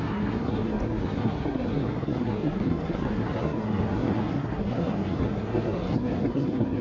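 Steady road noise of a car driving along: a low, even rumble of tyres and wind buffeting the microphone.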